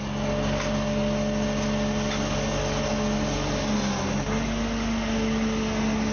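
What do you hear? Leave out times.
Engine of a truck-mounted knuckleboom log loader running steadily under hydraulic load while the grapple lifts and swings a bundle of logs.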